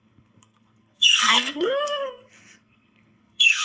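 Parakeet chicks giving two loud, harsh begging squawks while being hand-fed: the first about a second in, falling and then rising and falling in pitch, the second near the end, falling in pitch.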